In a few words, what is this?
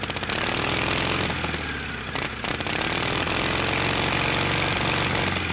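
motorcycle engine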